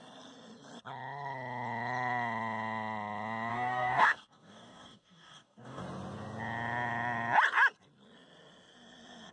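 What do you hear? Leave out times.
A dog growling aggressively at its own reflection in a mirror: about four long, wavering growls that build in loudness, each cut off by a sharp bark or snap.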